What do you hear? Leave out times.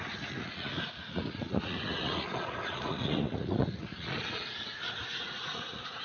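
Gas roofing torch burning steadily as it heats the seam of a torch-on bitumen waterproofing membrane.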